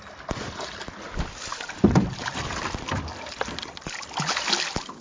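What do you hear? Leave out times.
Scattered knocks and clunks of handling in a small aluminium boat.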